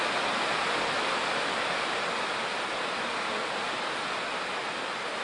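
Steady rushing hiss of water running, easing off slightly toward the end.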